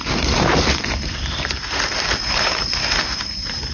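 Dry fallen leaves crunching and rustling as they are disturbed, with a sharper crackle about two-thirds of a second in, over a steady high-pitched insect drone.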